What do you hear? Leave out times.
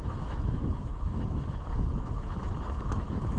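Wind rumbling over the microphone and mountain-bike tyres rolling on a dirt trail, with frequent rattles and clicks from the bike over rough ground.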